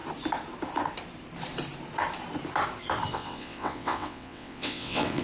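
Kitchen knife run around the inside wall of a metal cake pan to loosen a baked cake, the blade giving irregular light clicks and scrapes against the metal.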